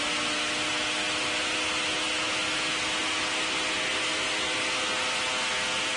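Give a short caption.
Challenger light-sport aircraft's liquid-cooled engine and propeller running at low power.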